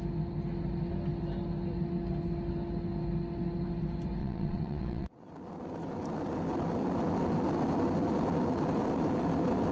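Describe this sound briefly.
Airbus A320 cabin noise at a window seat. First the jet engines idle on the ground: a steady hum with a few held tones.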